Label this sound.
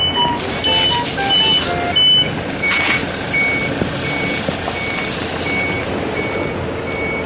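backup alarm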